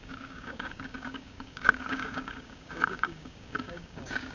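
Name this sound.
footsteps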